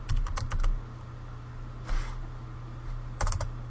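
Typing on a computer keyboard: a quick run of several keystrokes in the first second, a pause, then another short burst of keys near the end, over a steady low hum.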